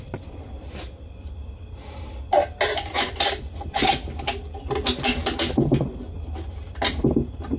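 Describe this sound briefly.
Metal transmission parts and hand tools clinking and knocking during hand disassembly of a 4L80E automatic transmission, in scattered clusters of sharp clicks with quieter gaps between.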